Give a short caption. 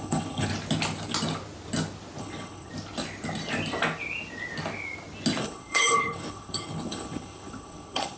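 A spoon scraping and knocking yogurt out of a tub into a glass bowl.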